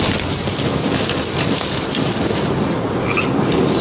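Outdoor marsh ambience: a steady crackling rustle full of small clicks, with a bird chirping briefly a little after three seconds in.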